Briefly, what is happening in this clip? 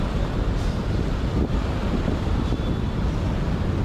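City street traffic heard from the sidewalk: a steady rumble of passing cars, vans and trucks.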